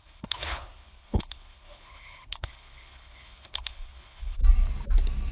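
Computer mouse clicks, mostly in quick pairs about once a second, as buttons are clicked in accounting software. Near the end they give way to keyboard typing with low thuds.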